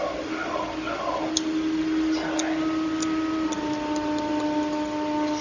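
Light, irregular clicks and ticks over a steady hum that holds a few even tones, with a second tone joining about three and a half seconds in.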